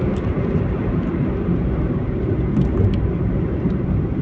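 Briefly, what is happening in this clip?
Road and engine noise heard inside a moving car's cabin, a steady low rumble.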